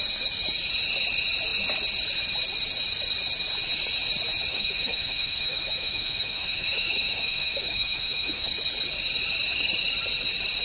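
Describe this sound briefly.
Night insect chorus of crickets: several high, steady trills running on without a break.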